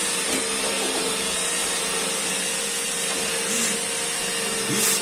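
iRobot Roomba 886 robot vacuum running: a steady whir with a constant hum.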